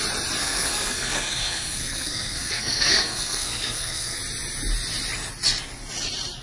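Dental water syringe spraying to rinse the teeth: a steady hiss for about six seconds, then a few short clicks.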